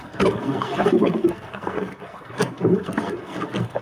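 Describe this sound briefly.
Water slapping and sloshing against the hull of a small outrigger boat, with irregular knocks throughout.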